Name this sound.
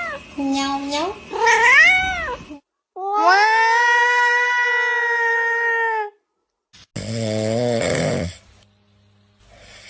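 cat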